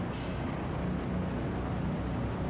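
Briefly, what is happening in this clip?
Steady low engine drone under a dense, even background din.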